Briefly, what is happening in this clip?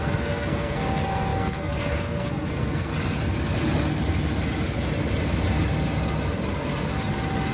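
CC 201 diesel-electric locomotive (GE U18C) hauling a passenger train past.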